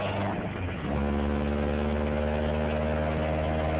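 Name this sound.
car exhaust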